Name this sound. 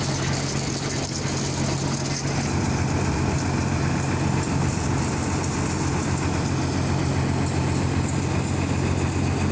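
drilling rig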